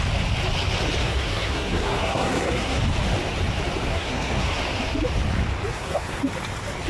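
Sea surf washing against a rocky shore, a steady rushing wash with a low rumble of wind on the microphone.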